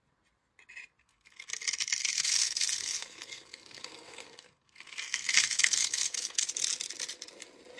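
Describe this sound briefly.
Utility-knife blade slicing through a grid-scored bar of soap, cutting it into tiny cubes that break away with a crisp crackle.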